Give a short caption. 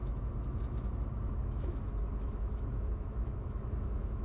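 Semi truck's diesel engine running steadily with road noise as the truck drives, with a few short clicks and rattles.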